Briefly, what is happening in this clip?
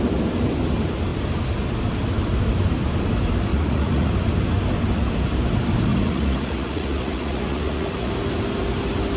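Automatic car wash heard from inside the car's cabin.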